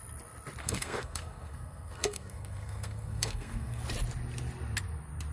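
Hand tools clicking and knocking against metal engine parts while working at a stuck camshaft position sensor, a loud knock right at the start and then about half a dozen scattered clicks, over a low steady rumble.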